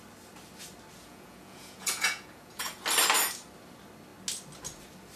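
Metal measuring spoons on a ring clinking and clattering as they are picked up: two short bursts of jangling a little past the middle, then a few light clicks.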